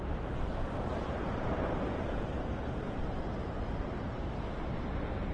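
Small waves washing onto the beach, one wash swelling about one and a half seconds in, with wind on the microphone.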